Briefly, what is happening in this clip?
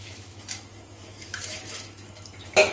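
Stainless steel bowl and pot clanking against each other as soaked rice is tipped into a steel handi of hot water: three sharp clanks.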